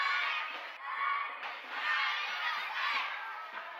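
A group of young martial arts students shouting together in loud, chant-like cries, with a short break about a second in.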